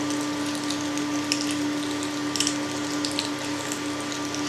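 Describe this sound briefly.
Hand-cranked stainless-steel vertical sausage stuffer pushing pork mince into a hog casing, with faint scattered wet crackles and clicks over a steady hum.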